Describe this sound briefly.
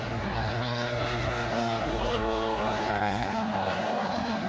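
Radio-controlled Ultimate aerobatic biplane's Desert Aircraft DA-85 gas engine and propeller running hard through aerobatics, its pitch slowly rising and falling as the throttle and the plane's distance change.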